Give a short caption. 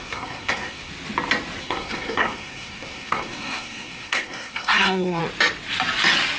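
Slotted metal spatula scraping and knocking against a stainless steel frying pan as ground beef in taco-seasoning sauce is stirred, in irregular strokes, over the sizzle of the meat cooking.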